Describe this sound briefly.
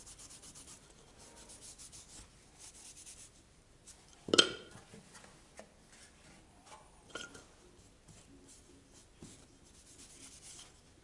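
Small cloth rag rubbing Scandinavian oil onto bare wooden pieces in quick back-and-forth strokes.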